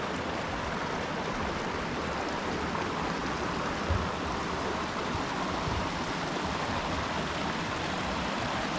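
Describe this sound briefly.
Creek water flowing, a steady rushing.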